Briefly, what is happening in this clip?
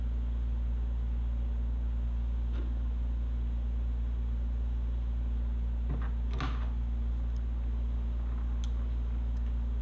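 A steady low hum throughout, with a few sharp clicks and snips of hand tools, about five, as wire is cut and stripped.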